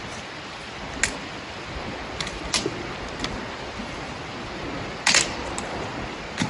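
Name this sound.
clicks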